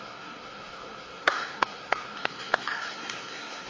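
Hands clapping: about five sharp claps roughly three a second, starting about one and a half seconds in, followed by a few fainter ones.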